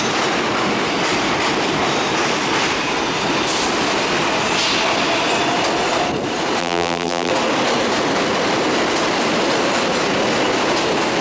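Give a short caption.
R188 subway train on the 7 line pulling into an elevated station: steady noise of steel wheels running on the rails.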